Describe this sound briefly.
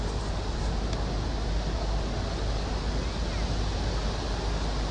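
Steady rushing noise of wind buffeting the microphone, with a low rumble and no clear rise in loudness.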